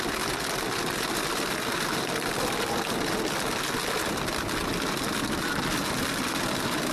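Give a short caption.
Storm wind and rain rushing over a hood-mounted camera on a Jeep Wrangler as it drives, with the Jeep's running noise underneath.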